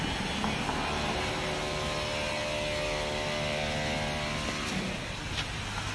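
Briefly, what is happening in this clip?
Motor traffic.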